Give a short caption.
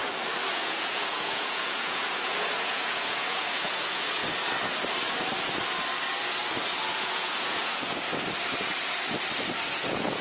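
Steady rushing noise of aircraft de-icing on an airport ramp: de-icing trucks spraying fluid, with a faint high whine near a jet airliner.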